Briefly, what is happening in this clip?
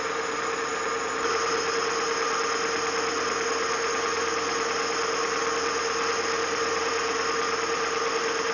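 Metal lathe running steadily with a constant hum while a boring bar cuts inside a cast iron bushing's bore.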